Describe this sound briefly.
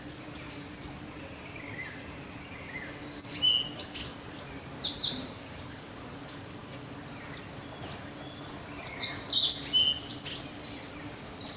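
Birds calling.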